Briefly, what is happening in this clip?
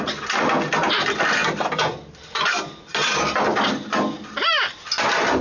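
Pneumatic air chisel hammering through a car's steel floor pan in bursts.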